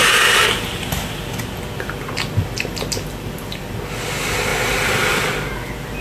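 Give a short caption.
A drag on a vape.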